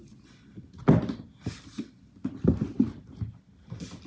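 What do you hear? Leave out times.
Irregular thunks, knocks and light clatter of household things being handled and set down.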